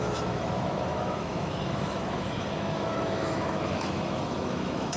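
Steady street traffic rumble, with a few short, sharp clicks about a second apart and near the end.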